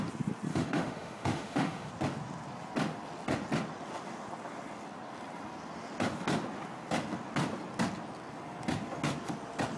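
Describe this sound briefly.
Firefighter's axe chopping into plywood roof decking.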